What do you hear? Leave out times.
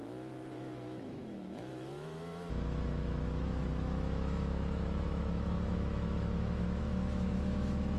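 Side-by-side UTV engines on a dirt trail: a loud steady run from inside a moving UTV.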